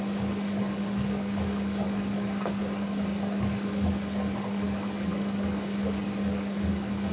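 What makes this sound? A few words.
washing machine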